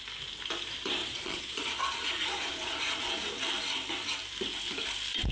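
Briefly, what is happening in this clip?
Onions and garlic sizzling in ghee in an aluminium pressure cooker, with a steel ladle stirring and scraping against the pot in scattered clicks.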